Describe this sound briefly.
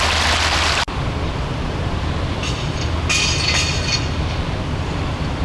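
Water gushing from a sheared-off fire hydrant.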